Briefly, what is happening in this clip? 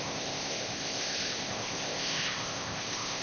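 Steady, loud hissing noise of a welding workshop floor.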